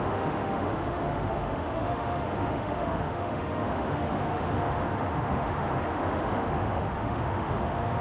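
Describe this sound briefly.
Steady road noise from a car driving through city traffic: continuous engine and tyre rumble with a faint steady tone.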